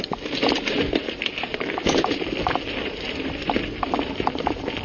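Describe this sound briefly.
Mountain bike rolling over a rocky, gravelly trail: tyres crunching on stones, with irregular clicks and knocks as the bike bumps over rocks.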